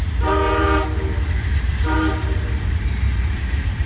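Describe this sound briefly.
Diesel-hauled train approaching and passing, with the locomotive's air horn sounding five blasts.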